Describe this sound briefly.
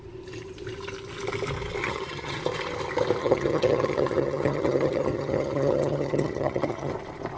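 Glass electric kettle heating water.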